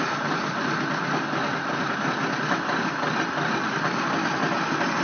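Diesel engine of a John Deere 304J wheel loader running steadily just after a cold start on glow plugs.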